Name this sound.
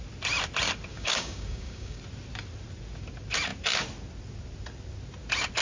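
ratchet wrench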